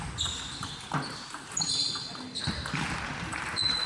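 Table tennis rally: the celluloid-type ball clicks sharply off the bats and the table in a quick series of hits, several with a short high ping.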